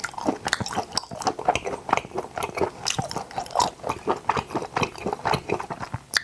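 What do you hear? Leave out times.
Close-miked chewing of octopus skewer pieces: wet, rapid smacking and squishing mouth sounds.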